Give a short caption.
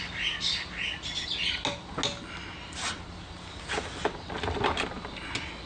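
Hand tools and metal parts being handled in a workshop: scattered sharp clicks and clinks, irregular throughout.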